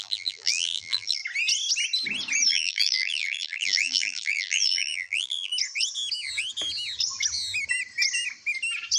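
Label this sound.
songbird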